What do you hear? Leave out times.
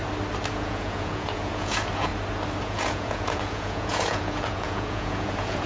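Cardboard and paper packaging of a tablet box rustling and crackling as its paper pull-tab strip is torn along the edge and the box is slid open.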